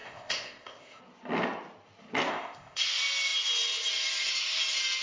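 A few knocks and scrapes as a chunk of oak firewood is set in a bench vise. About three seconds in, an angle grinder cuts into the oak and keeps up a steady, loud rasping grind.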